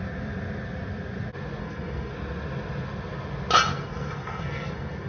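A metal pan lid clinks once against the pan as it is lifted off, about three and a half seconds in, with a short ringing after it, over a steady low rumble.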